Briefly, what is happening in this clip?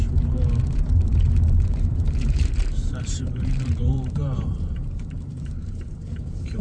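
Car driving, heard from inside the cabin.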